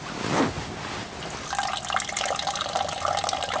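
A man urinating into a toilet: a stream of liquid splashing into the bowl's water, settling into a steady pour about halfway through.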